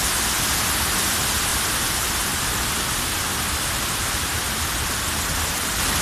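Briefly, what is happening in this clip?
Small river cascade rushing over boulders: a steady, dense roar of white water tumbling through a rocky channel.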